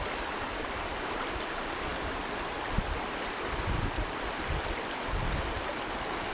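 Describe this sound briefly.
River rapids rushing over rocks in a steady wash of water.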